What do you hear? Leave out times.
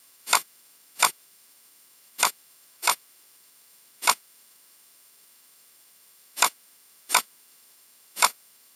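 Computer mouse clicks.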